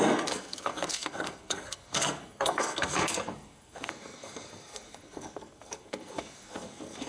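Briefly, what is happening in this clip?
Manual A/C hose crimper being screwed down to crimp a fitting onto an A/C hose: irregular ratchet clicks and metal-on-metal strokes as the forcing screw is turned.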